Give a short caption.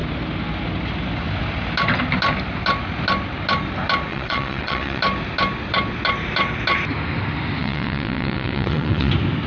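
Heavy diesel machinery running steadily.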